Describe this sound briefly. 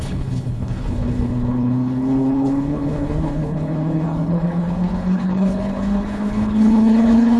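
Peugeot 205 GTi race car's four-cylinder engine heard from inside the cabin under racing load.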